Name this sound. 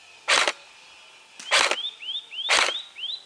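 airsoft rifle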